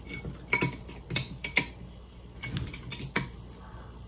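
Kitchen knife scraping and clicking against the foil capsule on a wine bottle's neck as the foil is cut away: a string of irregular, sharp little clicks and scrapes.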